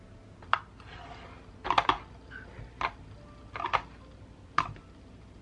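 Sharp clicks and taps of fingernails and plastic as gel nail strips are peeled from their backing sheet and pressed onto the nails, with a short crinkly rustle after the first click.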